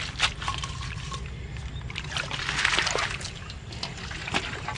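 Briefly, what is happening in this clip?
Shallow muddy water sloshing and splashing in short, irregular bursts as a steel bowl is scooped through it and lifted.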